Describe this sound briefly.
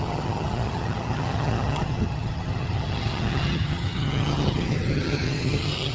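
Outdoor background noise with a steady, heavy low rumble and no speech.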